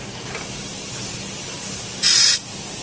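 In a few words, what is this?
compressed air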